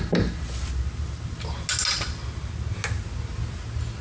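A handful of light, scattered clicks and taps from a Mercruiser Alpha One Gen 2 sterndrive being handled against the gimbal housing as it is worked into place. A faint low hum runs underneath.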